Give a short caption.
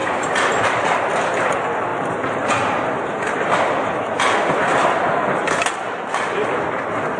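Foosball match on a Lehmacher table: the ball and the plastic figures clack sharply and irregularly as shots are struck and blocked, over the steady chatter of many voices.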